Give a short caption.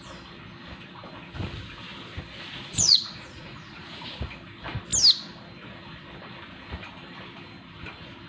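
Female white-eye (pleci) calling.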